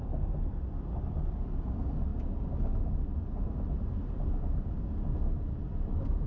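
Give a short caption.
Steady low rumble of road and engine noise heard inside the cabin of a moving vehicle at cruising speed.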